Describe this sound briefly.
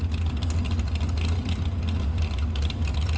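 Pulling pickup truck's engine idling steadily.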